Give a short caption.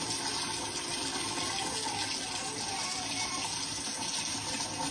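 Kitchen faucet running steadily, its thin stream falling into a stainless steel sink.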